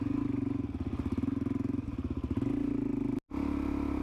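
Single-cylinder dirt bike engine running under load as it climbs a rocky track, its note pulsing unevenly. The audio drops out sharply for a moment about three and a half seconds in, then the engine carries on more steadily.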